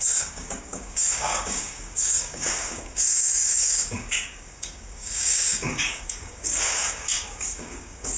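A man beatboxing: repeated sharp hissing 'tss' cymbal sounds, one drawn out about halfway through, with a few deep kick-drum thumps in an uneven rhythm.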